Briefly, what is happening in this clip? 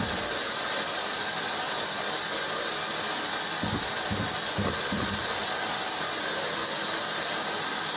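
Steady loud hiss that starts and stops abruptly.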